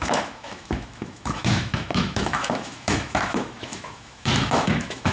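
A soccer ball being bounced and knocked between a person and a Border Collie, with the dog's claws clattering on the hard tile floor: a quick, irregular run of knocks and taps, with a short lull about four seconds in.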